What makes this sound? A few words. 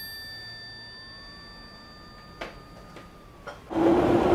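phone ring, train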